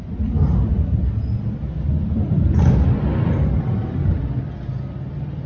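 A low, rumbling outdoor noise, louder through the middle, with a couple of brief sharper scuffs about a second in and near the halfway point.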